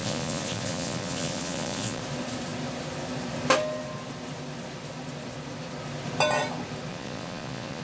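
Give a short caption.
Food sizzling in a metal kadai on a gas stove while it is stirred with a metal spatula, with a steady low hum underneath. A few sharp metal clanks on the pan.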